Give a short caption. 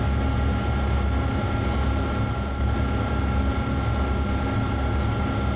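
Steady background hiss with a constant electrical hum and whine.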